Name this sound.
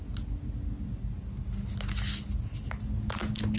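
plastic card case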